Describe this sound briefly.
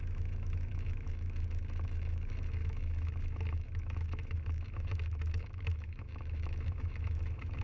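Can-Am Outlander 1000 XT-P ATV's V-twin engine running steadily while riding, with a heavy low rumble underneath.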